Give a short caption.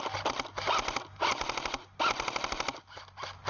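Airsoft guns firing in an exchange of shots.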